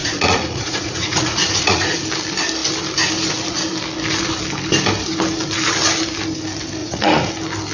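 A wooden spatula stirs and scrapes thick gram-flour, sugar and ghee Mysore pak batter in a nonstick kadai, giving soft scraping and light knocks against the pan. The batter is at the done stage, coming away from the pan without sticking. A louder knock of pan or spatula comes about seven seconds in, over a faint steady hum.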